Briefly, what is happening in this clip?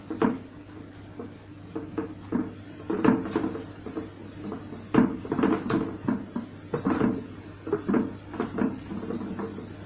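Plastic parts of a wet/dry drum vacuum cleaner being handled, unplugged and not running: irregular knocks and clatter as the motor head and drum are moved and accessories are taken out.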